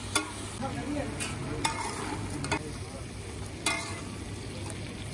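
Meat sizzling in oil on a large flat metal tawa griddle while two metal spatulas scrape and chop at it, with several sharp metal clacks of spatula on griddle.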